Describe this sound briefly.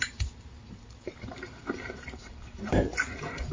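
A person chewing a mouthful of food close to the microphone: soft wet mouth noises. A few sharp clicks of a metal fork against the plate come through.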